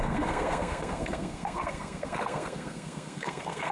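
Canoe paddle strokes in the water: splashing and dripping, with scattered light clicks.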